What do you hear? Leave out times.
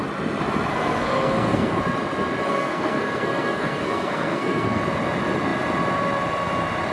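Kubota tractor's diesel engine running steadily under load as the tractor works its wheels through deep mud.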